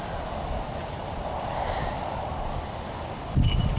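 Steady wind rumble buffeting the microphone, with one loud, short, low knock near the end as the T-perch pole and gloved arm are moved against the camera.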